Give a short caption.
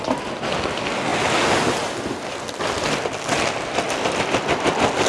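Bean-bag filling beads, small polystyrene balls, rattling and pouring from a plastic sack into a cardboard box, with the plastic crinkling, making a rain-like hiss.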